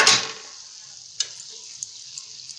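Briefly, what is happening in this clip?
Donuts deep-frying in hot oil: a steady high sizzle. A metal slotted spoon working in the pan adds a few short knocks.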